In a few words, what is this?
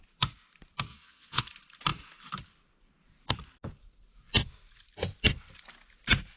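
machete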